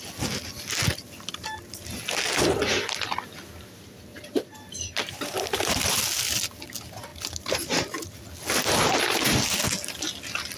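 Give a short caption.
Handling noise: irregular rustling and crinkling with scattered sharp clicks, from hands moving shrink-wrapped coffee-capsule boxes and the phone held close to the microphone.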